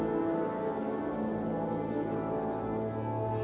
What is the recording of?
Soundscapes > Indoors
BBBC Orchestra Tune up Usher Hall
Scottish BBC Orchestra tuning up for Rufus Wainwright concert in the Usher Hall, Edinburgh. 20 September 2025. Recorded on an iPhone 11 from midway in the stalls. Only processing is fade in/out
ScottishBBCOrchstra, UsherHall, Orchestratuneup